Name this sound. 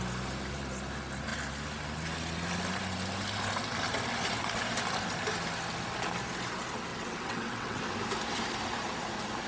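car engine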